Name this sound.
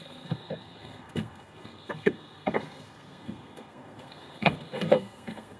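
car suspension strut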